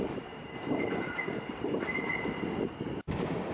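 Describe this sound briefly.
New York subway L train pulling out of an elevated station, its electric traction motors giving a steady whine over the rumble of wheels on rail.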